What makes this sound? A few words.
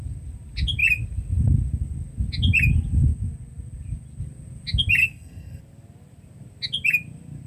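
bulbul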